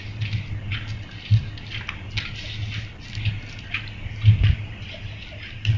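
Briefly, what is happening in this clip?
Paper crinkling and rustling as a sheet of craft paper is folded and smoothed flat by hand, with many small irregular crackles and light taps of the fingers on the table.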